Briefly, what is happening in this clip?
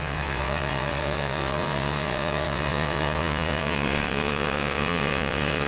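JCB 3DX backhoe loader's diesel engine running steadily.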